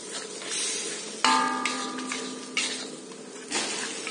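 Metal spatula stirring and scraping in a large metal wok while the food sizzles, with one clang about a second in that leaves the wok ringing for over a second.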